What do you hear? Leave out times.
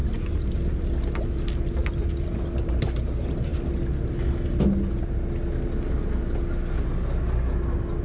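Sportfishing charter boat's engine running steadily.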